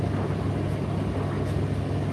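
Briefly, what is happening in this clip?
Indesit IDC8T3 condenser tumble dryer running mid-cycle: a steady low hum of the drum motor and fan with the drum turning. A few faint ticks come through now and then.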